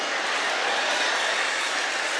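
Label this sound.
audience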